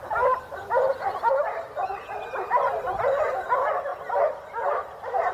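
A pack of dogs barking and yelping at a distance, many calls overlapping in an unbroken run of several a second.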